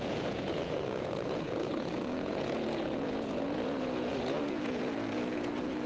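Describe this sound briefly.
Onboard sound of a 450 cc four-stroke motocross bike racing, its engine note rising and falling continuously as it is revved hard through corners and straights, with other motocross bikes close by.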